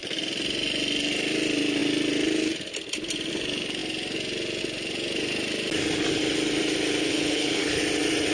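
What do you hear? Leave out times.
Honda Super Cub 110's small air-cooled single-cylinder four-stroke engine running on the move, its pitch stepping with gear changes and speed.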